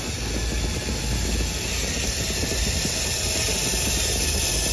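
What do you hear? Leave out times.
Radio-controlled Tamiya Clodbuster truck with electric motors running through snow: a steady motor-and-gear whine with hiss.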